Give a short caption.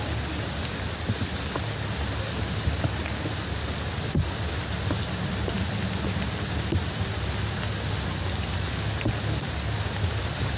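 Steady rain falling, with about a dozen louder single drops landing close by, scattered irregularly through the rain.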